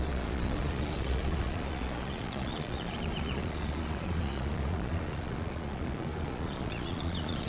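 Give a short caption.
Wind buffeting the microphone with a steady low rumble, while small birds call over it.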